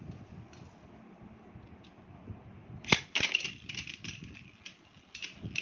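Metal-rimmed Beyblade spinning tops in a plastic lid arena. One top spins quietly, then a little over halfway through a sharp clack sounds as the second top lands. A rapid run of clashing clicks follows as the tops strike each other and the plastic rim.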